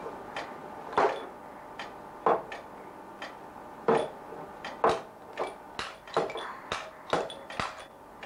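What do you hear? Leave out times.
A baby knocking a hard plastic toy against the wooden tray of a high chair.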